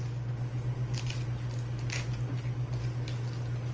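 Florist's knife cutting through the binding and stems of a hand-tied bouquet: a few short, scattered snips and crackles of stems and foliage. A steady low hum runs underneath.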